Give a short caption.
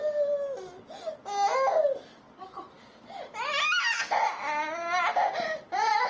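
Toddler crying: a run of high-pitched wails broken by short sobbing pauses, ending in one long held wail.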